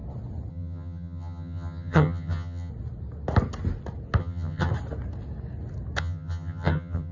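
A basketball bouncing on a concrete driveway: about seven sharp, irregularly spaced thuds, the loudest near the start and near the end, over a steady low background rumble.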